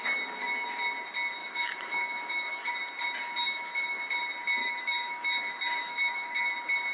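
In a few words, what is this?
train cars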